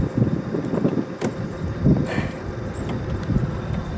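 Golf cart being driven, its body rumbling and rattling over the ground, with a sharp click about one and a half seconds in.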